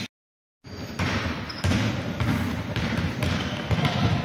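A basketball being dribbled on a hardwood court in a large sports hall, its bounces heard as scattered thumps over steady crowd and hall noise, after a brief gap of silence near the start.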